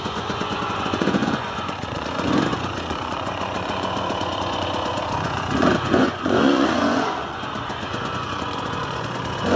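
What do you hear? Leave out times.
KTM 300 EXC two-stroke enduro bike's engine being ridden, the revs rising and falling again and again.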